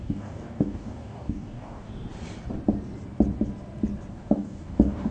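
Marker pen writing on a whiteboard: a run of short, irregular taps and strokes as numbers are written.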